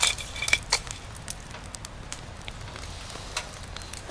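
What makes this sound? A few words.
lantern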